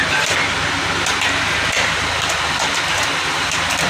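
Steady low hum of a bucket milking machine running, with irregular sharp clicks and ticks over it.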